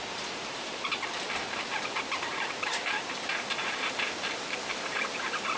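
Budgerigars chattering in rapid short chirps and squeaks, starting about half a second in.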